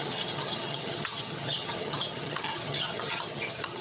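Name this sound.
frying food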